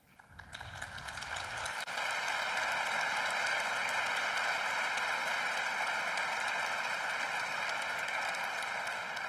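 Audience applauding: the clapping starts about half a second in, swells over the next second, holds steady and eases off near the end.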